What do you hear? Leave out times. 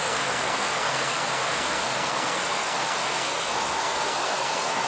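Turboprop engines and propellers of military transport aircraft taxiing: a loud, steady engine and propeller noise.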